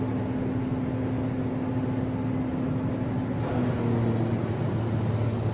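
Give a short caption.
Engine of a truck-mounted crane running steadily while it hoists a steel tower section.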